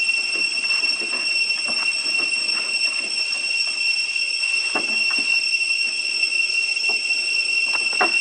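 Steady high-pitched drone of cicadas in the surrounding forest, with short scuffs and taps of macaques moving about on a wooden roof; the loudest tap comes near the end.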